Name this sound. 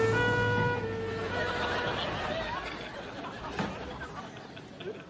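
siren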